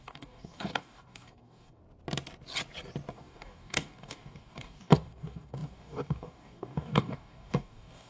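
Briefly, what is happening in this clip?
Irregular clicks, taps and knocks from hands handling a toy sniper rifle.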